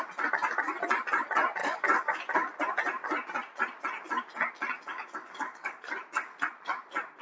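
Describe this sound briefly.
Audience applauding.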